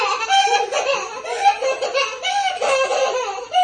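A toddler girl laughing hard, a quick run of high-pitched giggles one after another, as she is lifted up and played with.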